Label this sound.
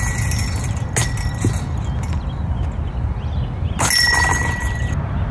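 disc golf basket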